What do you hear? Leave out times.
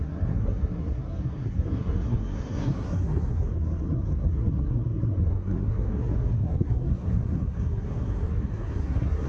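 Wind buffeting the microphone on a moving motorbike, a loud steady low rumble mixed with road and engine noise.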